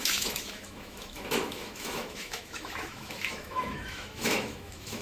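Water splashing in a few short irregular bursts, the strongest right at the start and about a second before the end.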